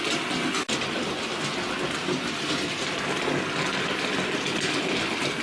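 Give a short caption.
OO-gauge model trains running on the layout's track: the small electric motors whirring and the wheels clicking over the rails, steady throughout.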